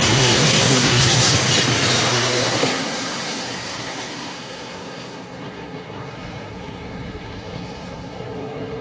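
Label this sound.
freight train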